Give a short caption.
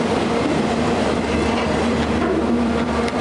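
Freight train of autorack cars rolling past at close range: a loud, steady rumble of steel wheels on rail with a steady hum running under it.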